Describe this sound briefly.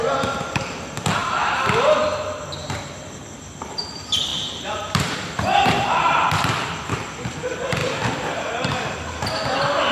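Pickup basketball game: players' voices calling out to one another, with a basketball bouncing on the hard court in repeated knocks.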